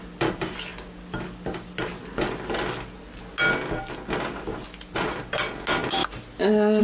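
Metal spoon stirring an oily spice marinade in a ceramic bowl, with irregular clinks and scrapes against the bowl. Near the end comes a brief pitched sound, about half a second long and louder than the stirring.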